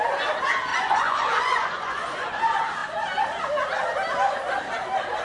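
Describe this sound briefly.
Canned audience laughter: a laugh track of many voices laughing together, running on without a break.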